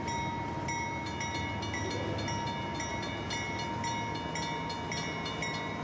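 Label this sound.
locomotive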